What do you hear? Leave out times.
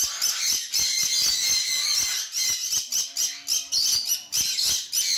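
Caged lories calling with rapid, high-pitched squawking chatter that goes on almost without a break.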